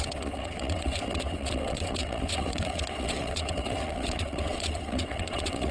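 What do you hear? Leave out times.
Mountain bike climbing a loose gravel dirt track: knobby tyres crunching over stones, with frequent rattling and clicking from the bike over a steady low rumble.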